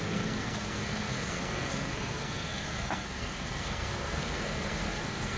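Steady street traffic noise, a low rumble, with one sharp click about two and a half seconds in.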